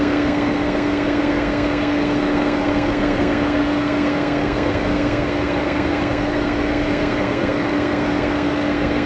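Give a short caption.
Steady machine hum: one constant low tone over an even hiss, unchanging throughout.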